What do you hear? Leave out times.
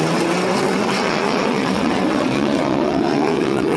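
Military jet flying low overhead.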